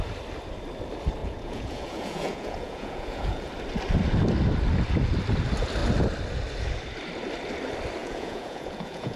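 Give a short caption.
Sea water lapping and slapping against a kayak's hull.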